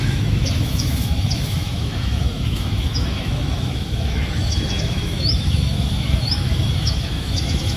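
Outdoor ambience with a string of short, high animal chirps, more frequent in the second half, over a steady low rumble and a faint steady high hum.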